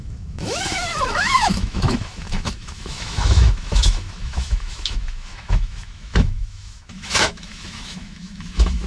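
Handling noises of gear being moved about in a small camper: a zipper-like rasp about half a second in, then scattered knocks and thumps over a low rumble.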